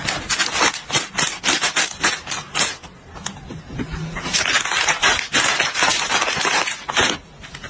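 A plastic snack bag being crinkled and handled, giving a dense, irregular crackling that cuts out briefly near the end.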